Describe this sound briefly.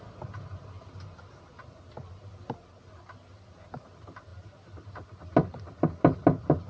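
Clicks and knocks of hands handling parts inside a washing machine's spin-dryer motor compartment.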